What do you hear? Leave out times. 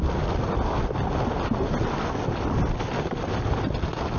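Cardboard boxes and bags being shifted and rummaged close to the microphone, with scraping, rustling and knocking over a steady rushing noise.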